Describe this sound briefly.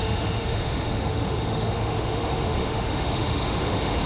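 McDonnell Douglas MD-88 jetliner's rear-mounted JT8D turbofans running at taxi power: a steady rumble with a faint high whine.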